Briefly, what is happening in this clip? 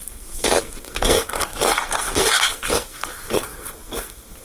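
Crunching and chewing of Nutella & Go breadsticks dipped in chocolate hazelnut spread. Irregular crisp crackles run throughout, coming thickest in a few stretches.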